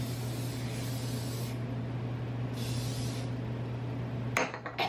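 Aerosol hairspray hissing in two bursts: a longer spray, then after a pause a short one of under a second. A sharp knock and a few lighter clicks follow near the end.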